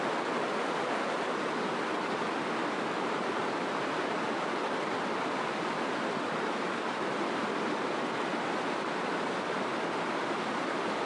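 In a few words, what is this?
stream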